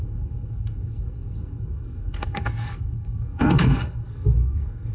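Kitchen handling noises: a few light clicks, then a sharp clatter about three and a half seconds in, the loudest sound, followed by a low thump and more small clicks, over a steady low hum.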